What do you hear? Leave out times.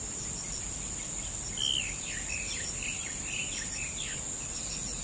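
Insects shrilling in a steady, high, even drone.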